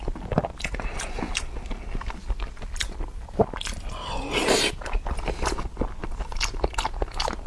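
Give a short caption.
Close-miked chewing and biting of raw salmon sashimi, with many short mouth clicks and smacks throughout.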